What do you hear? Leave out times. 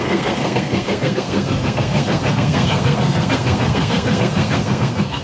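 Battery-powered toy trains running on plastic track, small motors whirring and wheels clattering.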